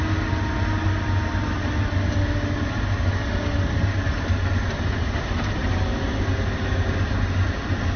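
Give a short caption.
John Deere 9500 combine's diesel engine heard from inside the cab: a steady low drone as the machine drives along a field lane, with faint steady whining tones above it.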